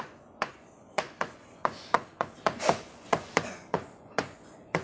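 Chalk writing on a blackboard: an irregular run of sharp taps, about three a second, with short scratches between them as each stroke is drawn.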